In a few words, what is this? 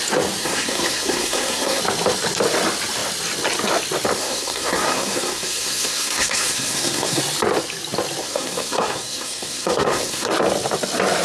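water tap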